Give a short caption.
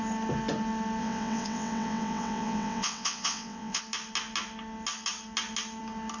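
Steady electrical hum, a low tone with higher overtones.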